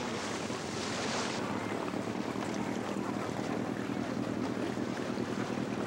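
Wind buffeting the microphone over the wash of water on a boat under way. A brighter hiss cuts off about a second in.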